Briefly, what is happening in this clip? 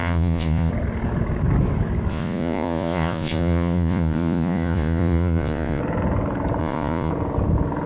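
Yak-50's nine-cylinder radial engine and propeller droning steadily overhead during aerobatics.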